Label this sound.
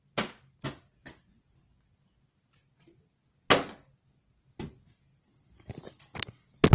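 water bottle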